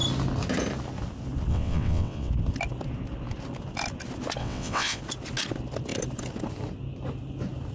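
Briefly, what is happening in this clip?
Metal clinks and knocks of foundry tools over the steady hum of a gas furnace burner, during a copper and zinc melt for navy bronze.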